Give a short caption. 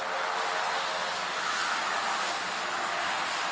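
Short 360's twin Pratt & Whitney Canada PT6A turboprop engines and propellers running at taxi power, a steady engine tone over a broad rush.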